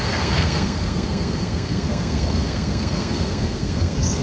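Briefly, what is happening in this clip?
Steady low rumbling noise, like wind buffeting the microphone.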